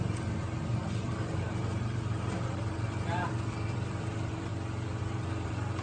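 A steady low machine hum, with one short spoken word about halfway through.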